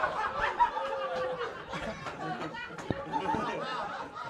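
Audience laughing, with many overlapping voices, dying down gradually toward the end.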